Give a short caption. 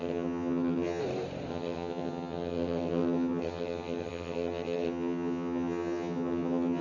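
Enduro dirt bike engine running on a dirt track, its pitch rising and falling with throttle and gear changes.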